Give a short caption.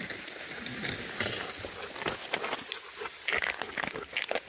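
Close sounds of an Inuit sled dog moving about: irregular rustles and sharp clicks.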